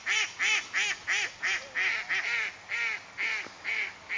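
A duck quacking in a long, regular series of calls, about three a second.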